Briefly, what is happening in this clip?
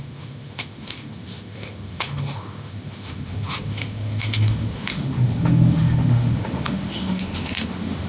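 A ginger cat chewing dry kibble, with sharp, irregular crunches as it bites the pieces.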